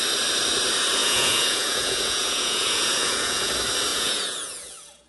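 Handheld electric mixer running steadily, its beaters whirring through thick cheesecake batter in a stainless steel bowl. About four seconds in, it is switched off and the whine falls away as the motor spins down.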